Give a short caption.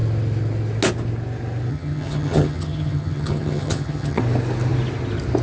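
Scissors cutting and snipping at a cardboard box: a handful of sharp clicks.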